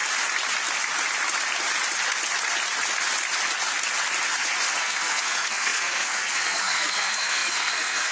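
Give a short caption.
Large crowd clapping in steady, unbroken applause.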